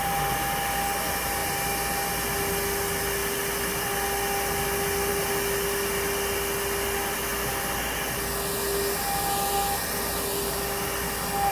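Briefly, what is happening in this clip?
CNC router cutting a thin sheet. The spindle runs with a steady whine over the rushing hiss of the dust-extraction hose at the cutting head.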